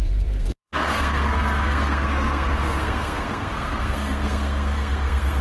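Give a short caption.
Steady low rumble of a Hyundai Veracruz SUV's engine and road noise, heard inside the cabin while driving.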